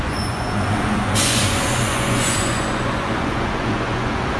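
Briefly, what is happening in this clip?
Diesel city bus engine running while it pulls up and stands at the stop, over steady traffic noise. Several short hisses of compressed air come from the bus's air brakes.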